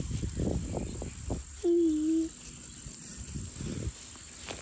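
Soft irregular scuffling and rustling in dry fallen leaves as puppies move about. About one and a half seconds in there is a brief steady hummed voice sound, like a short 'mm', held at one pitch for about half a second.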